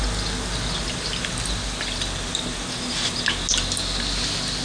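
Close-up eating sounds: a metal spoon scooping chilli from a plastic tray, then wet chewing and small mouth clicks, with two sharp clicks about three and a half seconds in, over a low steady hum.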